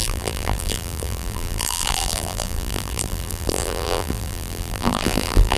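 Chewing and crunching of tanghulu: the hard sugar shell on candied strawberries cracking between the teeth, with a sharp crunch about two seconds in and a run of louder crunches near the end.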